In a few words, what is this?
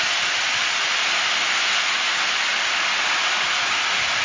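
steam locomotive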